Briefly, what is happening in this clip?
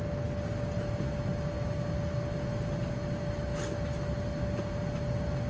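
Steady cabin noise of a Boeing 787-9 Dreamliner at altitude: an even low rush of airflow and engine noise with a constant hum tone running through it. A few faint ticks are scattered over it.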